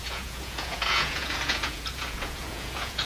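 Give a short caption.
Pages of a book being riffled and turned.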